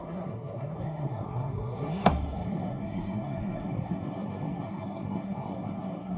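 Electric food dehydrator's fan motor running with a steady hum while drying fruit-purée leather. A single sharp click about two seconds in.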